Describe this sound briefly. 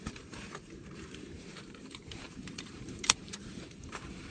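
Dry twigs and tinder handled and laid in an earthen fireplace: light rustling and scraping, with a couple of sharp clicks of sticks knocking or snapping.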